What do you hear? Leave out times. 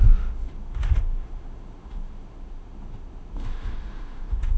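Scattered, irregular clicks of a computer keyboard and mouse, with a few dull low knocks on the desk.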